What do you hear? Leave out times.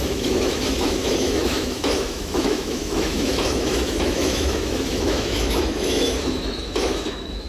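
Diesel multiple unit train running past along the platform: a steady rumble of wheels on rail, with repeated clicks over the rail joints and a few brief high-pitched wheel squeals.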